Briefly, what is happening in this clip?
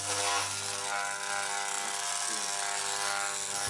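Corded electric hair clippers buzzing steadily as they cut hair.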